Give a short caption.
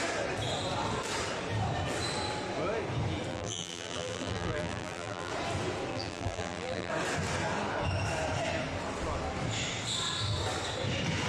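A squash rally.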